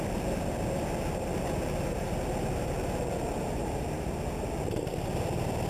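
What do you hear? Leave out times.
Rental go-kart motor running hard from the driver's seat, its note rising and falling as the kart goes through corners.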